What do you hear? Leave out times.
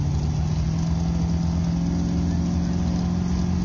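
Fox-body Mustang drag car's engine held at steady revs on the starting line, its pitch creeping slightly higher.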